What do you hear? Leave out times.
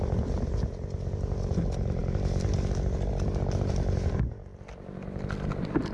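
Stihl MS 193 T two-stroke top-handle chainsaw cutting palm fronds, its engine pitch rising and falling again and again as the throttle is worked under load.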